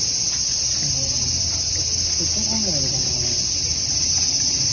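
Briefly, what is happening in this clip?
Steady, high-pitched drone of summer cicadas, unchanging throughout, with faint human voices underneath.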